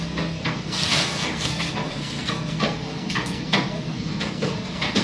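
Small knife paring a green eggplant held in the hand: a string of short, irregular clicks and scrapes.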